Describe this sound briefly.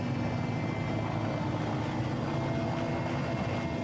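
Helicopter in flight heard from inside the cabin.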